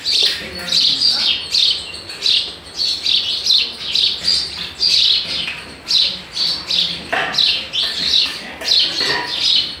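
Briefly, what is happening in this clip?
House sparrow chirping.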